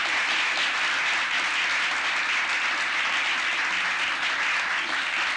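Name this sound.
applause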